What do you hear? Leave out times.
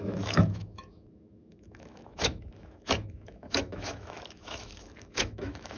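Slime mixed with clay, floam beads and glitter being kneaded, stretched and squeezed by hand, giving quick irregular clicks and pops.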